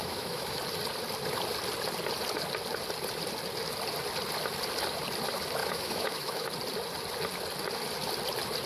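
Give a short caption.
Shallow rocky stream running steadily over stones, with a cleaver chopping on a wooden cutting board in quick, irregular taps.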